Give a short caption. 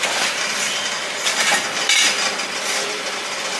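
Stainless steel idli steamer on the stove.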